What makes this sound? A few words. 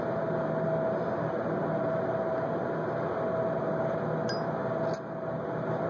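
lighter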